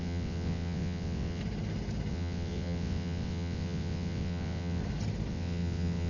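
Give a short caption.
An engine running steadily nearby with a low, even rumble, with a few light metallic clinks of wrenches on the valve gear.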